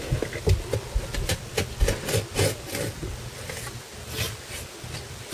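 Cardboard boxes being handled: a run of light knocks, taps and scrapes, busiest in the first three seconds, then a few scattered ones.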